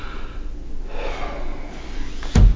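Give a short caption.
A teenage girl crying: soft, breathy sobbing and sniffling breaths.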